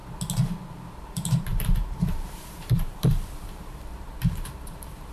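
Typing on a computer keyboard: a short run of irregular keystrokes, with two louder clacks about three seconds in and another a little later.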